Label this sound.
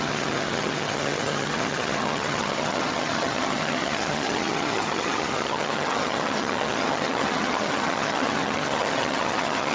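stream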